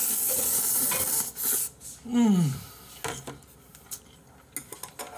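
A person slurping a mouthful of noodles, a loud wet hiss for about two seconds, followed by a short 'mm' falling in pitch. Then quieter chewing with small scattered wet clicks.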